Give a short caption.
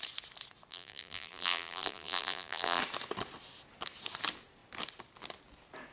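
A baseball-card pack's wrapper being torn open and crinkled by hand.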